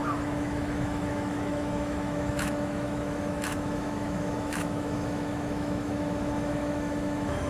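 Steady mechanical hum with a constant low tone, broken by three sharp ticks about a second apart; the tone stops shortly before the end.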